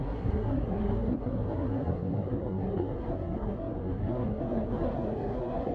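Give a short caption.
Wind rushing over the microphone of a Honda CB500X motorcycle on the move, with the parallel-twin engine's low note underneath.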